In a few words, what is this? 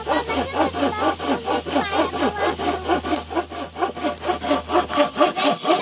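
hand saw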